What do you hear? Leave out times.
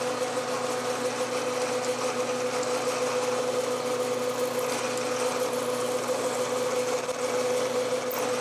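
Bridgeport milling machine with a J head, its spindle motor running with a steady hum while a starter drill spots holes in a metal part.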